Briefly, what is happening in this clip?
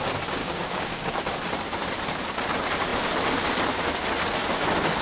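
Hail and heavy rain pelting a corrugated plastic roof overhead: a dense, steady clatter of countless small impacts with the rush of rain beneath it.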